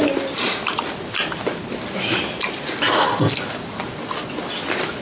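A toddler eating grapes: scattered short smacks and clicks of chewing, the strongest about a second and a half and about two and a half seconds in.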